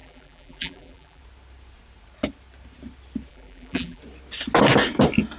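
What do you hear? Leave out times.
LEGO plastic bricks clicking and tapping as they are handled and pressed together: scattered single clicks.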